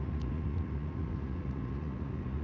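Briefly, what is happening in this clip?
Steady drone of an Airbus A320's jet engines and airflow, heard inside the passenger cabin. It is a deep, even rumble with a faint steady whine laid over it.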